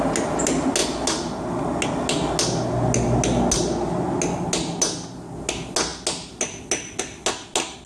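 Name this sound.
hammer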